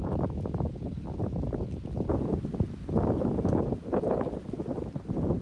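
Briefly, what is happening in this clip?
Strong gusty wind buffeting a phone microphone, a loud rumbling roar that swells and eases in repeated gusts.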